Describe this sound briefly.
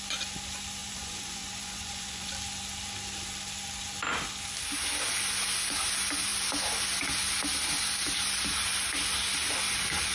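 Diced peaches frying in butter and sugar in a nonstick pan, sizzling, while a spatula stirs and scrapes them with many small ticks.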